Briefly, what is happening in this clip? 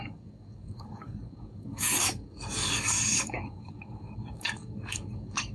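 A person eating braised fish and rice close to the microphone: chewing, with sharp clicks of chopsticks against the clay pot and bowl, and a few louder short bursts.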